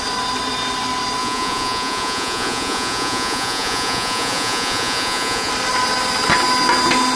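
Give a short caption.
Electric stand mixer running with its wire whisk whipping heavy cream.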